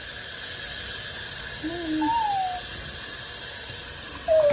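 Small dog whining: a short high whine that falls in pitch about two seconds in, and a louder one near the end.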